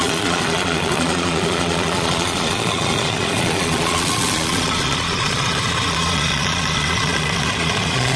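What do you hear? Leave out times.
186FA single-cylinder air-cooled diesel engine running steadily at about half throttle, on a trial of motor oil as its fuel.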